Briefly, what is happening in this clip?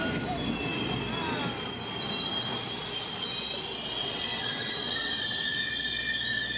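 Excursion train headed by F-unit diesel locomotives rolling past, its wheels squealing on the rails with steady high-pitched tones.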